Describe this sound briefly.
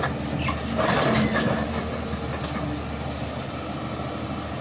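Caterpillar 320C hydraulic excavator's diesel engine running steadily while it works its bucket on concrete rubble, with several short sharp noises over the engine.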